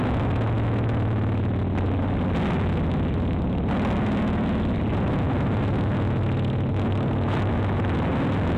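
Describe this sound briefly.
A long line of cruiser motorcycles riding past one after another, their engines running loudly and steadily without a break.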